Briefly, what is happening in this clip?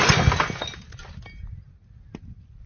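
Sutli bomb (jute-string-wrapped firecracker) blasts going off inside an old CRT television and breaking it apart.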